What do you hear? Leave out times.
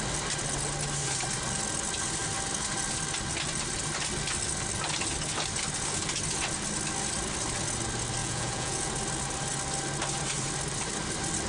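Toyota Celica GT4's turbocharged four-cylinder engine driven hard on a rally stage, its pitch rising and falling with throttle and gear changes. Under it runs a constant noise of gravel crunching and stones hitting the car.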